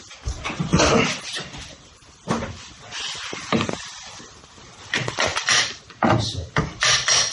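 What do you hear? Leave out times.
A hand tool scraping and knocking away plaster at the wall, which was holding the stone worktop back from the wall. Irregular scrapes and taps.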